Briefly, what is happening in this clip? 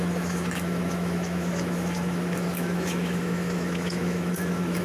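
Close-up chewing of food eaten by hand, with scattered small wet mouth clicks, over a steady low hum.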